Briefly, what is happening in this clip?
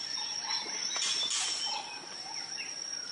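Wild outdoor ambience: a steady high insect trill throughout, with short bird chirps and calls scattered over it.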